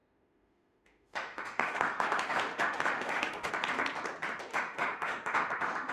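A hush of about a second as the last cello note has died away, then an audience breaking into applause, many hands clapping quickly and irregularly.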